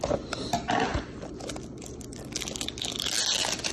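Cellophane shrink-wrap being torn and peeled off a plastic UMD movie case: a few sharp crackles in the first second, then a longer stretch of crinkling near the end.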